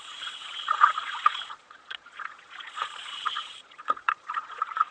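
Small waves lapping and slapping against a kayak hull, with irregular little splashes and ticks of water.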